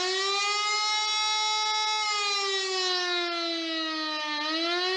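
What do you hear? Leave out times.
Rooftop civil-defence siren sounding the German public-warning signal, a tone that swells up and down.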